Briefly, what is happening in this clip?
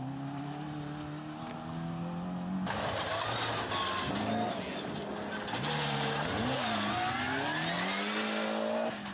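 Rally cars driven flat out past the camera one after another on a gravel stage, engines revving up and dropping back again and again through gear changes and lifts.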